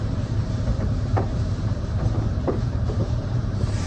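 Touch-free automatic car wash (HydroSpray Rainmaker) heard from inside the car's cabin: a steady low rumble with a few faint ticks. Near the end a spray hiss starts to build.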